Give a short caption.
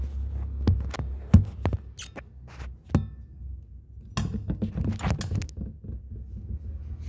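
Handling noise from the phone being moved and set back in place.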